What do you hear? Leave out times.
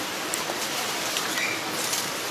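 Outdoor tropical ambience.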